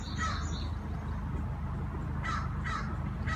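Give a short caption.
A series of short, harsh cawing calls, each dropping slightly in pitch.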